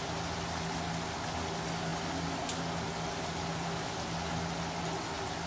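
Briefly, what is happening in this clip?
Whole fish deep-frying in hot oil: a steady, dense sizzle of bubbling oil with a few faint pops, over a steady low hum.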